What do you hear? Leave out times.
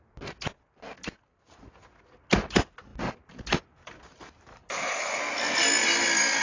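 A red Milwaukee cordless nailer firing nails into a wooden batten: a run of sharp shots, with lighter knocks between them.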